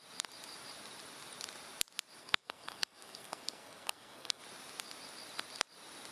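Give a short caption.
Hardwood bonfire crackling, with frequent sharp pops at irregular intervals, over the steady rush of a mountain stream. Insects chirp throughout in a high, pulsing trill.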